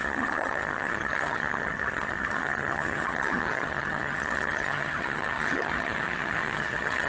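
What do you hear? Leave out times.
Steady rushing of river water.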